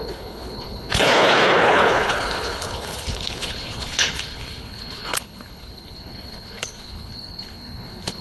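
A single gunshot, about a second in, from a 12-gauge break-action double-barrel shotgun firing a pistol cartridge through a caliber adapter, with a long echo after it. A few light metallic clicks follow as the shotgun is broken open and the spent case ejects, over a steady high chirring of crickets.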